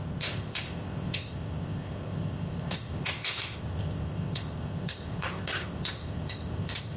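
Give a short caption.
Scattered light metallic clicks and clinks of an Allen key working the locking bolt of a mini metal lathe's carriage lock, with metal parts being handled, over a steady low hum.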